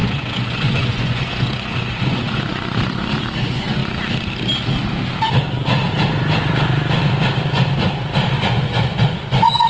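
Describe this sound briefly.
Small narrow-gauge sugar-mill steam locomotive working a train of loaded cane wagons, with rhythmic exhaust beats over the wagons' rattle.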